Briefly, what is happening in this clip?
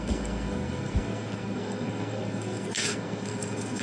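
Broad kitchen knife slicing through boiled beef on a bamboo cutting board.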